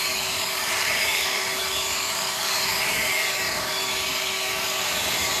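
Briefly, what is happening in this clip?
EGO LB7650E cordless battery leaf blower running hard: a steady fan whine over a loud rush of air.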